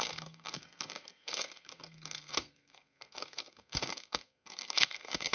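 Crinkling and tearing of a brown parchment-paper bag sealed with clear tape as it is pulled open by hand, in many irregular crackles.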